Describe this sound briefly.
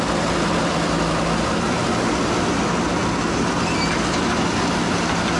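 JCB 3DX backhoe loader's diesel engine running steadily and loudly, heard close up while the backhoe digs.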